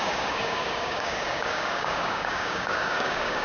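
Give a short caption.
A woven plastic sepak takraw ball tapped up repeatedly.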